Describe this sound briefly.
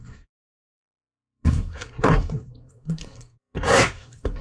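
Cardboard trading-card box handled on a tabletop. A few separate knocks and thuds come first.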